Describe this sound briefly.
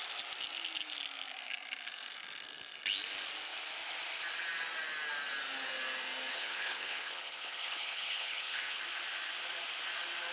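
Angle grinder working sheet metal: a harsh grinding hiss with a motor whine that wavers in pitch as the disc bites and eases.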